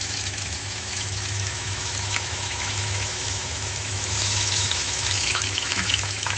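Batter-coated okra tempura deep-frying in a pan of hot oil: a steady sizzle with scattered light crackles, growing a little louder about halfway through.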